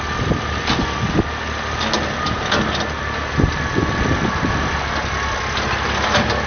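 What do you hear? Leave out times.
Small Siromer (Jinma-built) diesel tractor engine running steadily, with a faint whine over its hum.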